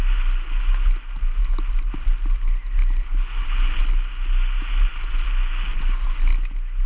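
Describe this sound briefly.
Mountain bike running fast down a rough dirt singletrack, heard from a rider-mounted action camera: a steady deep rumble of wind buffeting the microphone.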